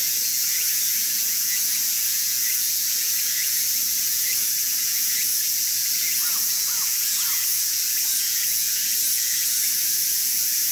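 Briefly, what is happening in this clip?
Insects droning steadily at a high pitch.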